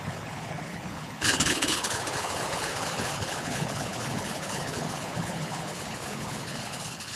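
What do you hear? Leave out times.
Ride-on scale model train's passenger cars rolling along the track, wheels rumbling with a dense clatter of clicks.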